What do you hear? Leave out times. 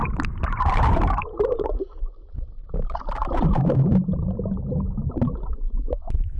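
Water sloshing and gurgling around a small fishing boat.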